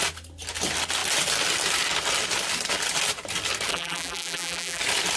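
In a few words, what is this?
plastic bag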